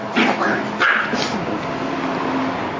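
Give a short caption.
Shiba Inu puppies yipping.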